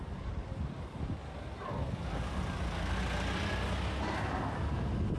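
A motor vehicle passing on a city street: engine rumble and tyre hiss growing louder from about two seconds in, loudest around the middle.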